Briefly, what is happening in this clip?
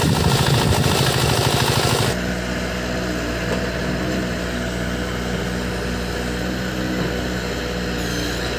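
Diesel irrigation pump engine running with a fast, even beat while water gushes from its outlet pipe.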